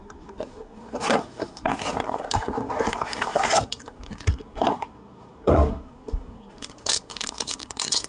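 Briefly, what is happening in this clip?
Cardboard hobby box of Panini Certified football cards being opened and handled: scraping, rustling and clicking.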